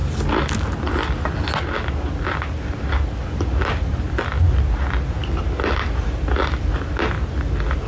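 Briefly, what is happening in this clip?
Close-up chewing of raw cornstarch chunks: crisp, crackly crunches.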